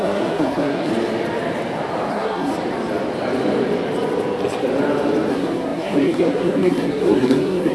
Bratislava hl.st., Námestie Franza Liszta, Bratislava-Staré Mesto, Slovakia - Hráč na fujaru na Hlavné stanici a hlášení spojů
Na cestě z Budapešti při přestup v Bratislavě.